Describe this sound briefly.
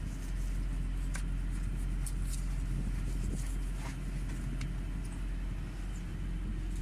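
Fishing boat's engine running steadily with a low drone. Occasional light clicks and knocks sound over it.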